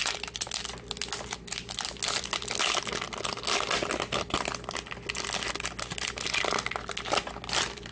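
Foil wrapper of a Pokémon XY Flashfire booster pack being torn open and crinkled as the cards are pulled out of it: a dense run of sharp crackles, loudest at a few moments.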